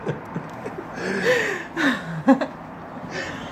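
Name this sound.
laughter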